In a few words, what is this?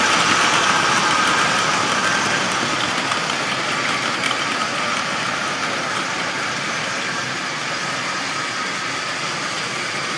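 model train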